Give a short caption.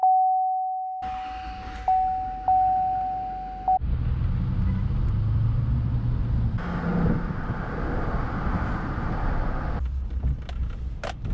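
GMC Sierra's warning chime rings at one steady pitch, struck again a few times.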